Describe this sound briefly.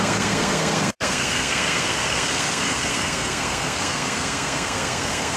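Street traffic noise.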